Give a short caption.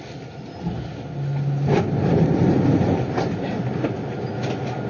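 On-board hum of a Siemens VAL 208 NG rubber-tyred metro train, steady with a low constant tone and a few sharp clicks.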